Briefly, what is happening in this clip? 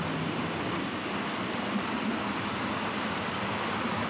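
00 gauge model trains running along the layout's track: a steady rushing noise of small wheels on the rails and the locomotives' electric motors.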